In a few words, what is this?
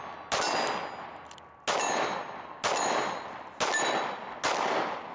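pistol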